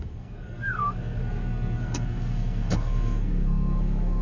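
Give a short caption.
Tow truck engine running steadily as the wrecker is backed up to the box truck.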